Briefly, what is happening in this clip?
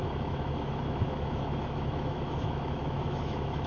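Caterpillar C9 ACERT diesel engine of a 2004 Neoplan AN459 articulated transit bus, heard from a rear seat inside the bus, running at a steady pitch with a low hum.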